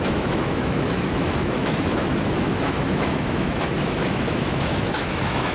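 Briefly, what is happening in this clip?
Budd-built R32 subway train pulling into an elevated station.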